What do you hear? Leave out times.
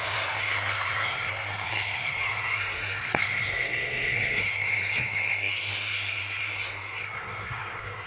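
A distant tractor engine running steadily as it pulls a disc harrow across the field, under an even hiss.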